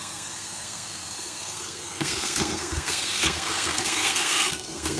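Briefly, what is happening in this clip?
Vacuum cleaner hose nozzle sucking dirt, dust and grit out of the bottom of a vacuum tub: a steady hiss of suction with scattered rattling clicks as bits of debris are pulled into the nozzle.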